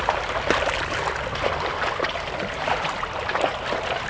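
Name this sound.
sea waves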